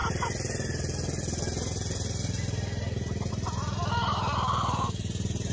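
A motor running steadily, a low even drone with a fine rapid pulse. About three and a half seconds in, a brief higher call-like sound rises over it for about a second and a half.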